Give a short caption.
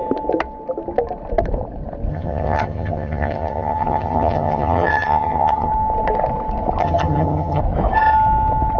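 Underwater sound: water rushing and bubbling.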